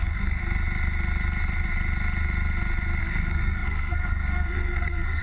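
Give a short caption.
Redline Revolt off-road buggy's engine running steadily at an even pitch as it cruises along a dirt track, heard from on board.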